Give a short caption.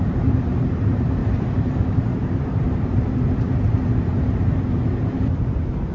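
Steady low hum of a docked car ferry's engines and on-deck machinery running at berth, a constant drone over an even rush of noise.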